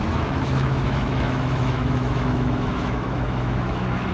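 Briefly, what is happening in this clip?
Helicopter flying overhead: a steady engine and rotor drone.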